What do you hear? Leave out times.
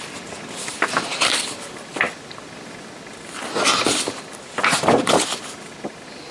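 Paper pages of a softcover book being leafed through by hand: irregular rustling and flapping, with a few sharp page snaps and quieter pauses between page turns.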